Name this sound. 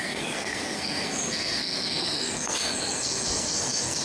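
bird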